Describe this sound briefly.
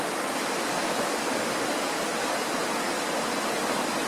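Kirowa Woda, a Tatra mountain stream, rushing steadily with an even, unbroken noise of flowing water.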